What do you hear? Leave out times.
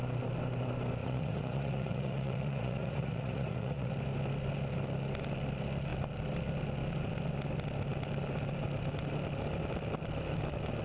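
Racing outboard engine of a small A-class hydroplane running hard and steady at speed, its pitch shifting slightly now and then, over the continuous rush of spray and wind.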